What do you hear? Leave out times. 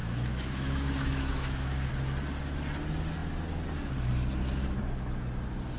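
2024 Toyota Land Cruiser's 2.4-litre turbocharged hybrid four-cylinder engine running at low speed, heard from inside the cabin as a steady low hum whose pitch drifts up and down a little, over the rumble of the tyres on a dirt track.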